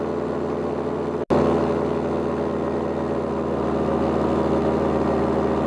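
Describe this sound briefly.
Paramotor engine and propeller running steadily in flight, a constant drone with an even pitch.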